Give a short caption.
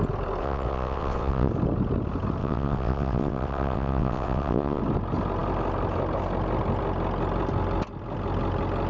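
Ford Power Stroke 7.3-litre turbo-diesel V8 idling steadily.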